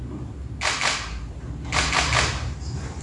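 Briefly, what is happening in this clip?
Camera shutters firing in rapid bursts as photographers take a group photo.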